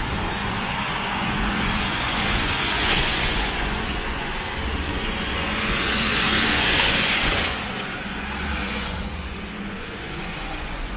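Road traffic on a city street: cars, vans and buses running with a steady low engine hum, and one vehicle passing louder and then fading about seven seconds in.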